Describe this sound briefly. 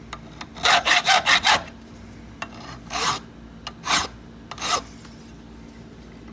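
Hand file rasping across the bit of an antique bit key clamped in a vise, cutting the ward notches.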